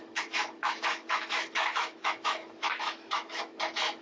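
Scissors snipping through a sheet of construction paper along its fold, a quick, even series of short crisp cuts at about four a second.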